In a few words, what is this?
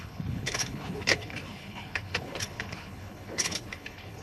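ratchet wrench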